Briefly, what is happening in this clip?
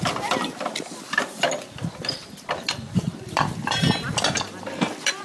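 Irregular metallic clicks and clanks of hose couplings and fittings being handled and connected at a portable fire pump, with voices calling throughout.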